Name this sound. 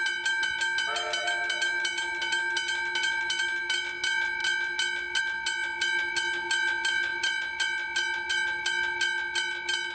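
crossing bell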